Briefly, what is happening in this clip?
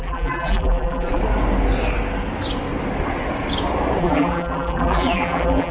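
Street ambience.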